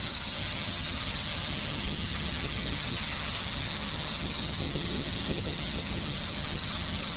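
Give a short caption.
EMD GR12 diesel-electric locomotive's two-stroke diesel engine running at a steady, even beat as it pulls a local passenger train slowly out of the station, under a steady high hiss.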